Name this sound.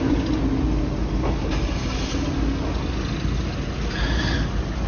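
traffic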